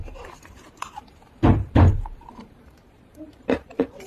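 Crunchy bites and chewing of crumbled chalk eaten off a spoon: a few sharp crunches, the loudest a pair a little under two seconds in, with another near the end.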